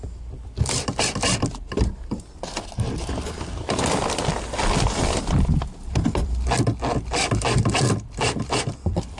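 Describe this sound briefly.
Short knocks and scrapes of a timber batten and a cordless drill being handled and lined up.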